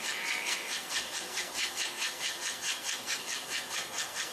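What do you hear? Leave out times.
Black woodpecker nestlings begging from inside the nest hole.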